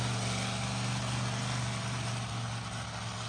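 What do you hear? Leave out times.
Monster truck engines running loud.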